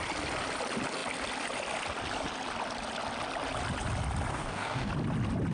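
Water of a small stream running and trickling through a beaver dam, a steady rushing sound. A low rumble joins in over the last second or two.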